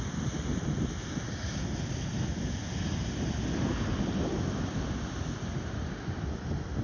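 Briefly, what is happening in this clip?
Ocean surf washing in, with wind buffeting the microphone in a steady, low, rumbling rush.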